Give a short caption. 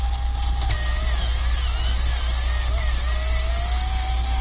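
Electric screwdriver running with a steady whine. Its pitch dips briefly several times as it loads up on the laptop's hinge screws.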